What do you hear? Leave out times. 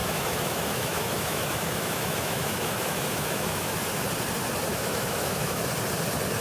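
Aira Beck in flood, rushing over rock slabs and down the falls at Aira Force.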